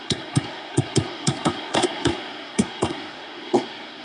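Typing on a computer keyboard: about a dozen key clicks at an uneven pace, stopping shortly before the end.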